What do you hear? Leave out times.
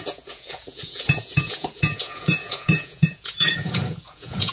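Close-up chewing of a mouthful of crisp fresh lettuce.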